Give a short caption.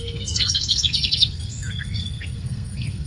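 Several songbirds chirping and singing.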